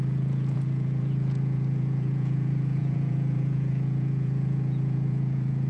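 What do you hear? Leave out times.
A loud, steady low mechanical hum, with a few faint sharp taps over it.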